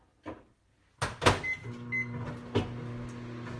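Microwave oven being loaded and started: several clunks of the door and dish, the loudest about a second in, then two short keypad beeps. The oven then starts up with a steady hum as it begins heating the food.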